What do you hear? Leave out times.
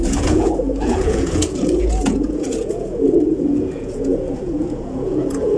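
Domestic pigeons cooing in a loft: a continuous low, warbling coo with scattered short clicks and rustles.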